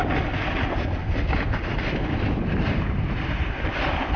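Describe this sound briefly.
Wind buffeting the microphone of a skier's action camera, with skis scraping and chattering over the snow on a downhill run.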